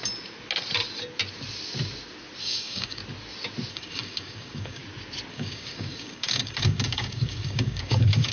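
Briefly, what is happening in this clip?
Irregular clicks, clinks and light knocks of hand tools and metal engine parts being handled and fitted around the timing-belt end of a diesel engine.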